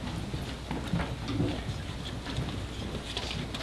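Footsteps of a person walking up to a microphone table on a hard floor, with scattered light knocks and paper handling.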